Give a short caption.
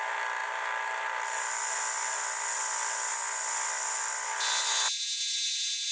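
A 1-inch belt and 5-inch disc combination sander runs up to speed while the steel shank of a spade bit is held against the belt to grind off burrs.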